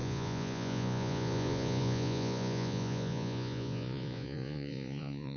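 An engine running steadily, swelling slightly about one and a half seconds in, with a steady hum of even tones under a broad hiss.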